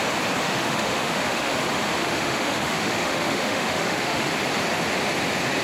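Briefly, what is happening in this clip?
River rapids and a waterfall, a steady, even rushing of water.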